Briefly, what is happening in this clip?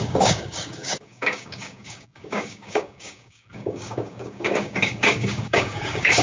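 Long-handled broom sweeping dust and litter across a concrete floor.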